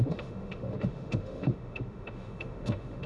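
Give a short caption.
Car-cabin sound of a Jeep Compass mild hybrid.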